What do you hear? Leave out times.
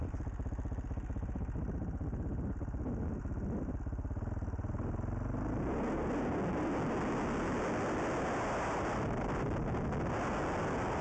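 Onboard sound of a Husqvarna SMS 630 single-cylinder supermoto under way: loud wind rush on the helmet-mounted camera mic over the engine.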